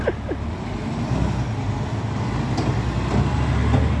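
Peterbilt 520 garbage truck's diesel engine running steadily and building slightly in level, with a few short squeaks in the first half-second.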